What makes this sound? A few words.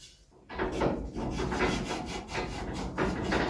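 bolt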